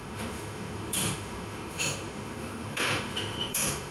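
Cafe ambience: steady background room noise broken by four sharp clinks and knocks over about three seconds. The two loudest come about two and a half and three and a half seconds in, and a brief high ring follows the first of them.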